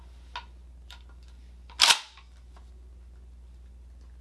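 Metal-and-polymer clicks of a Kel-Tec KS7 12-gauge pump shotgun being handled: a couple of light clicks, then a loud sharp clack about two seconds in.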